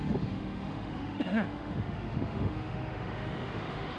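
Car engine running and road noise while driving, heard from inside the cabin, steady throughout, with one brief higher-pitched sound about one and a half seconds in.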